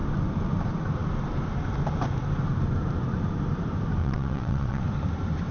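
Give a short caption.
Steady low road and engine noise inside a Ford Freestyle's cabin while it drives along at speed.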